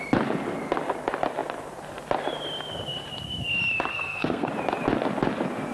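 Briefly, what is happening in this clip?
Mascletà firecrackers going off in a dense, continuous barrage of loud bangs.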